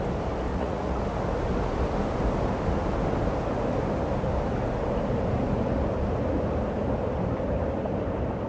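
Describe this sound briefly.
Hurricane-force wind blowing hard and without let-up, a dense rushing noise with a heavy low rumble of wind on the microphone.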